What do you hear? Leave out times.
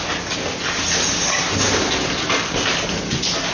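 A Norwegian Elkhound mother and her week-old puppies moving in a whelping box: scattered small dog sounds, faint puppy whimpers and the scuffle of paws on the floor.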